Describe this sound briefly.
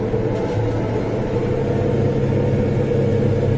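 New Holland TD5.90 tractor's diesel engine pulling a heavy plough under load, running steadily.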